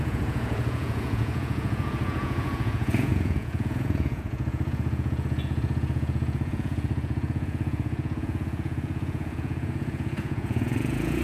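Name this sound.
motorcycle engine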